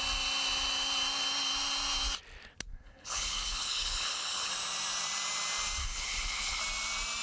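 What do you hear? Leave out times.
Milwaukee cordless drill turning a ship auger bit into a wooden fence post. Its motor whine is steady and slowly sinks in pitch under load.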